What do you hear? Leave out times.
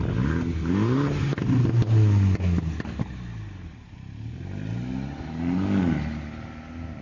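Mini Cooper S with a straight-piped exhaust (resonator and muffler deleted) pulling away. It rumbles at low revs with sharp crackles.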